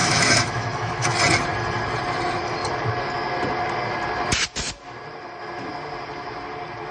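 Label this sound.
machine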